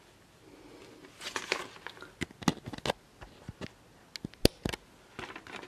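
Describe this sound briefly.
Paper rustling and crinkling as a sheet is handled, in two short spells with a few sharp clicks between.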